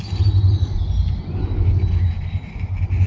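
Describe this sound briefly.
A Scandi-ground bushcraft knife shaving thin curls down a wooden stick to make a feather stick.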